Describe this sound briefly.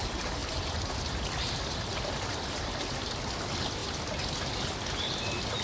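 Steady rushing noise like running water.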